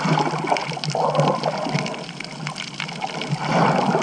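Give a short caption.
Muffled, steady rushing and sloshing of water heard through an underwater camera's housing.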